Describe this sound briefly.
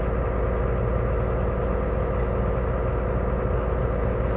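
An engine idling steadily, an even hum that does not change.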